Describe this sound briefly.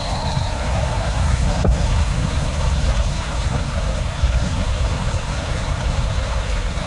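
Steady rushing of a river over shallows, with autumn insects chirping faintly and regularly.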